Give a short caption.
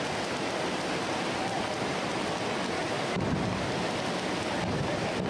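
Tezutsu hand-held bamboo-tube fireworks spraying fountains of sparks with a loud, steady rushing hiss.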